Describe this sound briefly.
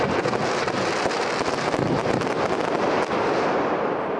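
Professional aerial fireworks display: an unbroken barrage of shells bursting.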